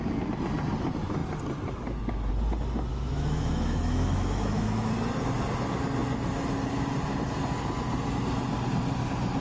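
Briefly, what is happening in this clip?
Caterpillar D7R crawler dozer's diesel engine running as the machine moves over mud, growing louder as it comes closer.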